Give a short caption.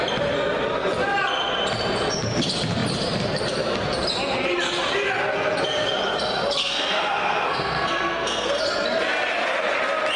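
Live indoor basketball game sound: a ball dribbled on a hardwood court, with short high squeaks and voices from players and crowd, echoing in a large gym.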